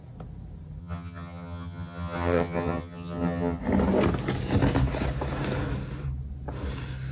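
Cardboard box handled and turned over in the hands, with rustling and scraping of the cardboard and small knocks, loudest about two and a half and four and a half seconds in.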